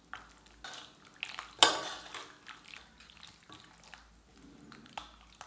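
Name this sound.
spoon on pan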